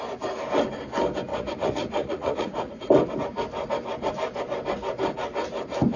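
Sandpaper, 220-grit sticky-back on a hard flat backing, rubbed back and forth in rapid, rhythmic strokes over the old shellac finish on rosewood, a few strokes louder than the rest. It is levelling the melted-in original finish before the shellac and alcohol of French polishing.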